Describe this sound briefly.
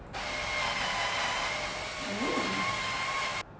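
Electric power drill running at a steady speed, driving screws during furniture assembly.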